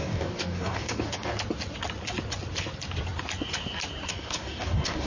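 Chewing and lip-smacking while eating mutton curry with rice: rapid, irregular wet mouth clicks. A faint thin high tone sounds for about a second and a half in the middle.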